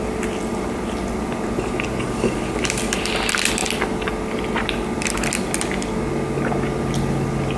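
A person chewing a mouthful of soft beef-and-bean burrito, with a cluster of wet mouth clicks and smacks from about three to six seconds in.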